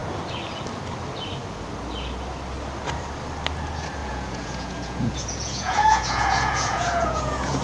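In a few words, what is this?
rooster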